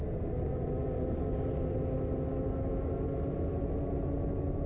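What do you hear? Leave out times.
Lawn care truck's machinery running with a loud, steady drone.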